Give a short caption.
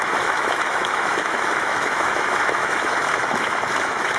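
Audience applauding: many people clapping steadily.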